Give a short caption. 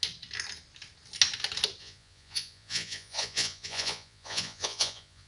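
Irregular metallic clicks and clinks of a Suzuki Vinson ATV engine's timing (cam) chain being worked off its sprockets and pulled out of the open crankcase.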